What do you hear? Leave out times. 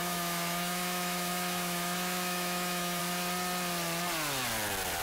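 Chainsaw engine at extreme, distorted loudness.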